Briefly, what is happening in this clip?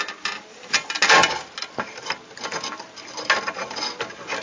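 Scattered clicks, knocks and scrapes of thin sheet metal and bar clamps being worked on a small sheet-metal bending brake.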